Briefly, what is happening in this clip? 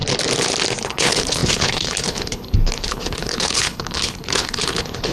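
Plastic chip bag crinkling as it is handled and pulled open at the top, an irregular run of crinkles and crackles with several louder bursts.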